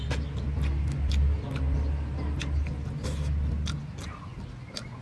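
Close-up eating sounds: sharp smacks and clicks of a mouth chewing roasted duck meat pulled apart by hand. Under them runs a low, steady engine hum that fades out about four seconds in.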